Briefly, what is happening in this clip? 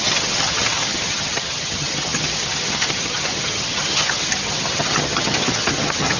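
Steady hiss with many short, faint clicks scattered through it.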